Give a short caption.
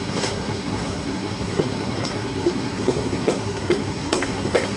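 Hammer tapping the pistons and rods out through the cylinder bores of a Chevy 350 block: a few scattered taps.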